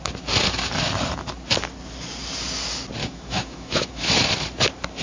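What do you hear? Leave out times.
Pen tip scratching across paper as Chinese characters are written by hand: many short scratchy strokes and light taps, with a few longer drawn strokes.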